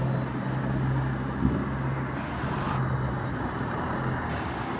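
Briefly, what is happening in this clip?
Outdoor traffic ambience.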